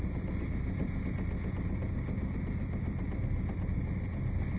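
Small motorboat's engine running steadily at low speed, a constant low rumble.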